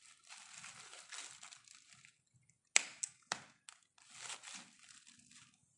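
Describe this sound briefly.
Plastic bubble-wrap packaging rustling and crinkling as it is handled, in several short spells.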